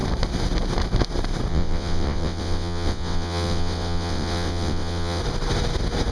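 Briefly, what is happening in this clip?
Yamaha YZF600 inline-four motorcycle engine running at cruising speed under heavy wind and road noise from the bike-mounted microphone.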